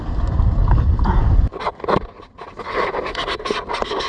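Low wind rumble on the microphone that cuts off abruptly under two seconds in, then scattered scuffs, scrapes and light knocks as the e-bike is laid on the asphalt and the rider walks across the pavement.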